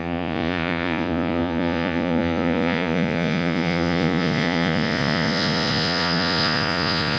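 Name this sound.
ducted fan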